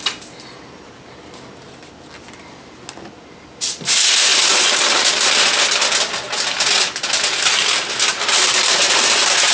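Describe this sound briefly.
Aluminium foil crinkling and rustling as it is folded and pressed tight around a rack of pork ribs.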